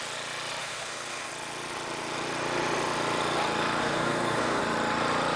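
A small engine running steadily, growing louder about halfway through.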